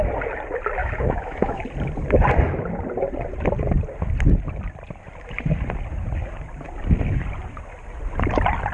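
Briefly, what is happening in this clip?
Underwater sound of swimmers diving through a rocky passage: muffled water movement from their strokes, with many small knocks and clicks.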